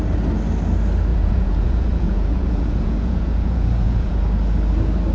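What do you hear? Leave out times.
A 620/720-class diesel railcar set runs steadily as it pulls away, its engines giving a low, even drone.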